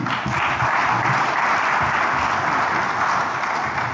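Audience applauding in a large hall, rising quickly and then slowly fading.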